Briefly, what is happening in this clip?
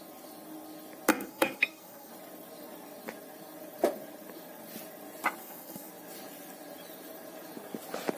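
Green cardamom pods being crushed with a wooden pestle on a wooden board.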